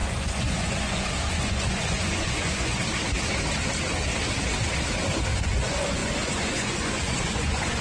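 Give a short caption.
Steady splashing of water falling from the stone statues' spouts into a bathing pool, with an uneven low rumble underneath.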